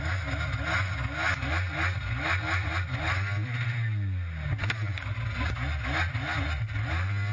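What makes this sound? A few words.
jet ski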